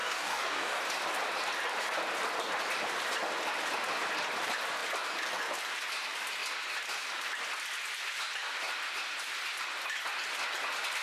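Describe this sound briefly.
Heavy rain mixed with hail falling in a thunderstorm core, a dense, steady clatter of drops and hailstones striking pavement and ground.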